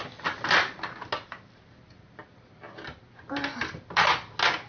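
Plastic shape-sorter blocks clacking and rattling against each other and the hard plastic box as they are handled. There are several sharp knocks in the first second and a half, a pause, then another cluster of clacks near the end.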